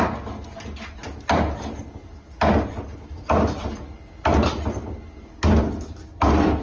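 Machete chopping skinned iguana meat into pieces on a wooden cutting board: eight sharp chops, about one a second.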